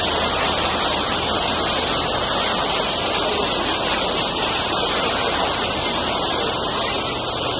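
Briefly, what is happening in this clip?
Steady rushing of water churned up along a cruising houseboat's hull, mixed with wind noise, over a faint low engine hum.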